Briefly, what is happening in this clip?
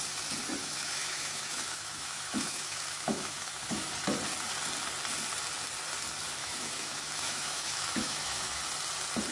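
Minced pork and baby corn sizzling steadily in a hot pan while a wooden spatula stirs and scrapes through them, with now and then a sharp knock of the spatula against the pan.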